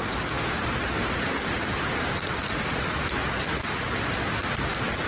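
A few light clicks and small handling noises from a handheld camera being fiddled with, three sharper clicks a little past the middle, over a steady background hiss.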